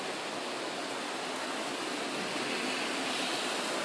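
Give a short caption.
Steady thunderstorm downpour: rain falling as an even hiss.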